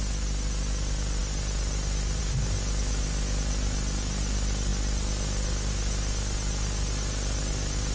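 Steady electrical hum with a constant hiss, as from an amplified sound system or recording chain with nothing yet playing.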